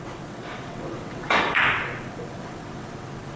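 A three-cushion billiards shot: the cue tip clicks on the cue ball, and about a quarter second later the cue ball clacks sharply against an object ball with a short ring.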